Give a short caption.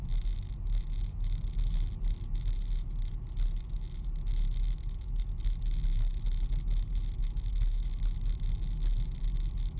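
Steady low rumble of a car driving along, heard from inside the cabin: engine and tyre noise on the road.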